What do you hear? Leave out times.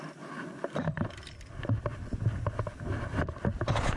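Handling noise: clothing rubbing against a body-worn camera.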